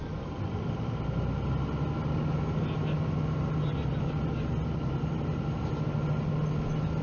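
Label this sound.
bus engine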